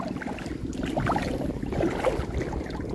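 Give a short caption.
Wind rumbling on the microphone over the steady wash of shallow water at the shoreline, with a few faint scattered ticks.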